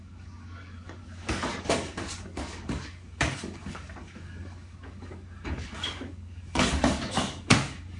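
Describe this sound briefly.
Irregular thuds and smacks of punches with padded boxing gloves landing during sparring, in scattered clusters.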